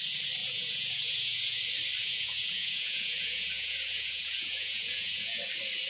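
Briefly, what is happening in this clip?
Torrential rain pouring down, a steady hiss.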